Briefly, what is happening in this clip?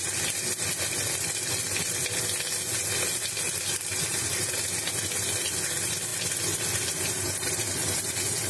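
Potato sticks frying in hot oil in an aluminium pot, a steady sizzle with occasional faint scrapes of stirring.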